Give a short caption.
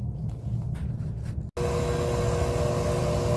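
A spatula scrapes softly through batter in a glass bowl.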